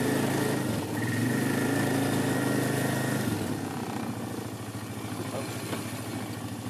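Four-wheeler engine running under throttle while dragging a tree on a rope, then easing back to a lower idle a little under three and a half seconds in.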